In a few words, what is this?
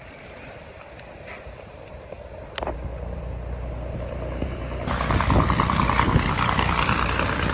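vehicle engine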